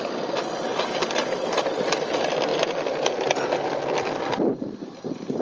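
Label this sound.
model train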